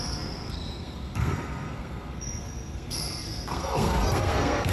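Basketball bouncing on a hardwood gym floor, with the thuds echoing in a large gym hall. The thuds get louder and come in a cluster from about four seconds in, as a shot comes off the backboard.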